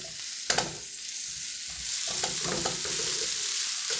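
Diced onion, red pepper and broccoli sautéing with a steady sizzle in a frying pan, stirred with a silicone spatula that scrapes and taps against the pan, one sharp tap coming just under a second in.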